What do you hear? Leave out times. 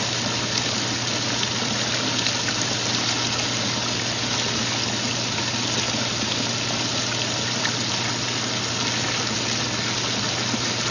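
Water spilling over the rim of a fountain trough in a thin sheet and splashing into the pool below, a steady rushing splash with a low steady hum underneath.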